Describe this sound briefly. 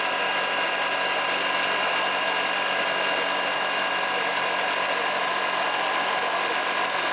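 Kingtex GLK-1790 computer-controlled lockstitch buttonholing machine running at high speed, sewing an extra-long buttonhole through denim.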